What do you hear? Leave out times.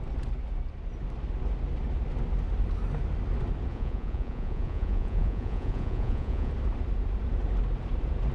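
Jeep driving on a gravel trail: a steady low rumble of the engine and tyres, with wind buffeting the hood-mounted GoPro's microphone.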